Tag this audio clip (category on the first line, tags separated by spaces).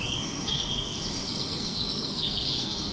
Soundscapes > Nature
alice-holt-forest phenological-recording